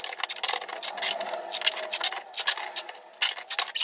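Cheap plastic packing tape being pulled off the roll and pressed onto a cardboard box: a run of many short, sharp ripping rasps.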